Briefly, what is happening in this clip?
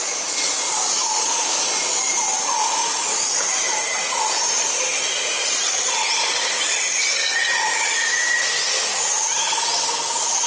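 Forest ambience.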